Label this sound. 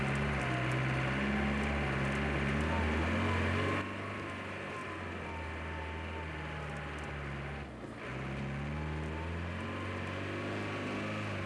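vehicle engine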